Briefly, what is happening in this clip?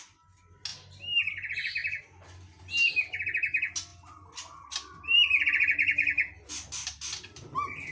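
White-rumped shama (murai batu) singing.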